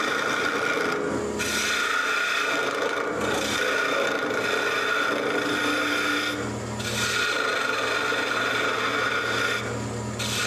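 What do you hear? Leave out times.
Wood lathe turning a goblet of dense green arbutus while a hand-held turning chisel shaves down the stem: a steady hissing cut over the low hum of the lathe motor.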